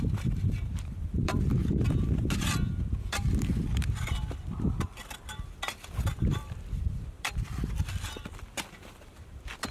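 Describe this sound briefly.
Metal spade chopping and scraping into dry, cracked mud, with clods of hard earth knocking and breaking apart in irregular sharp knocks over a low rumble.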